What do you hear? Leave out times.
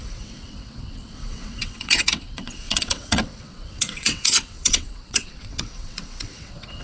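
Hand ratchet wrench clicking as it tightens a bolt on a boat seat's mounting bracket: several short runs of quick clicks with pauses between them.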